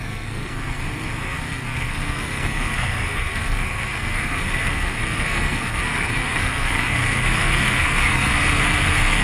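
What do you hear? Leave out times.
Motorcycle engine running at road speed under heavy wind rush over the microphone.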